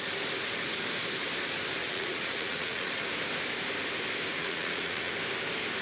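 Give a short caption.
Steady loud rushing noise of a coffee wet-processing plant: water pouring from a pipe into a tank of coffee cherries, with the processing machines running.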